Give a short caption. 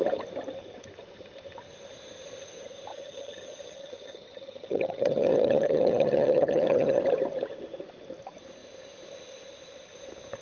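Scuba diver's regulator breathing.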